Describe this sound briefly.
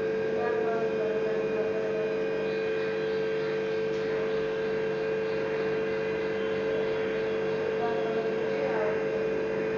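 A steady electrical hum, one constant tone with several fainter ones above and below it, with a few faint, brief sounds over it.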